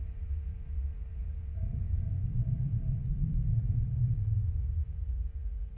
contact microphones on the barded wire guarding some warm water pipes